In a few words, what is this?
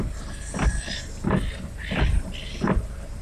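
windscreen wipers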